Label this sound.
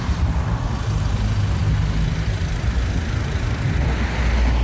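vehicle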